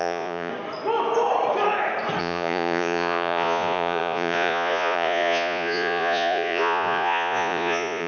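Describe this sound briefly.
Live futsal play in an echoing sports hall: many short squeaks of indoor shoes on the court floor, the ball being kicked and bouncing, and players calling out.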